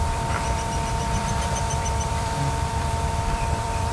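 A songbird in the background repeating a quick, even series of short high notes, about six or seven a second, that stops about two seconds in. Under it runs a steady low rumble and a constant thin electrical whine.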